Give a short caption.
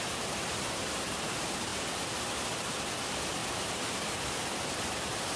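Waterfall plunging down a rock face: a steady, unbroken rush of falling water.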